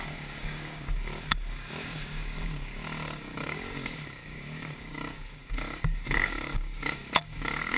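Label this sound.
motorcycle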